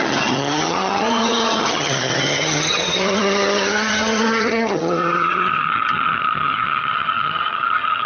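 Ford Fiesta rally car's turbocharged four-cylinder engine revving hard, its note rising and dropping through gear changes as the car slides past with tyres skidding on gravel. About five seconds in, the sound cuts abruptly to a steadier high engine note from a car further off.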